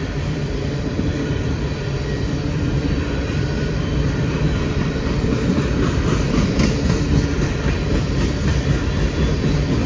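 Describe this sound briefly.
Empty steel coal hopper cars rolling past on the rails, a steady rumble with wheels clicking over rail joints.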